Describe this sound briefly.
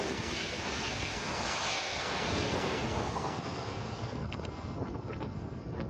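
Locomotive-hauled Intercity passenger train, a cab control car leading, passing close by at speed: a loud steady rush of the coaches with wheels clattering over the rail joints.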